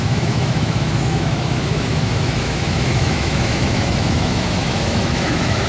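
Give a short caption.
A line of cars passing one after another, their engines and tyres making a steady traffic rumble.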